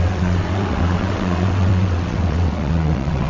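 Steady low rumble of idling vehicle engines, with a continuous drone and no sharp events.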